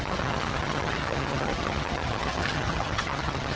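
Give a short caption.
Steady rain falling: an even hiss with many small scattered drop taps throughout.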